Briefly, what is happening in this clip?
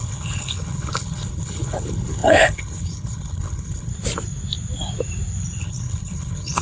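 Steady high-pitched insect drone, typical of crickets or cicadas, over a low steady rumble, with scattered short clicks and smacks.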